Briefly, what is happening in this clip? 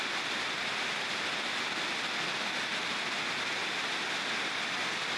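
Torrential rain, with sheets of runoff pouring off the edge of a tiled roof and splashing into standing floodwater: a loud, steady rushing of water.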